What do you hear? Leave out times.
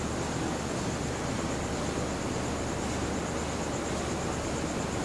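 Passenger train carriages rolling past along a station platform, making a steady rushing noise that holds an even level throughout.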